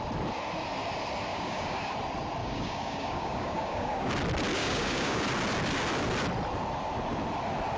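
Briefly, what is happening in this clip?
Passenger train running at speed, heard from inside the carriage: a steady rumble and rattle of the running gear mixed with wind rushing on the microphone.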